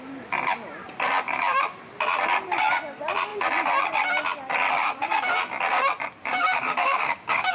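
A flock of flamingos honking in chorus, many overlapping short, nasal calls one after another, as the birds stretch their necks up and flash their wings in a group courtship display.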